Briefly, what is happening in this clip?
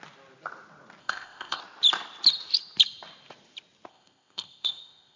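Table tennis ball clicking and bouncing irregularly in a sports hall, each hit ringing briefly.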